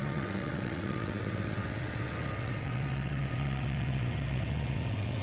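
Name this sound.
tractor engine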